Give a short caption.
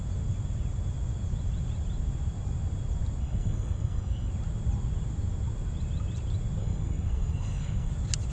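Steady high-pitched insect drone over a low, constant rumble.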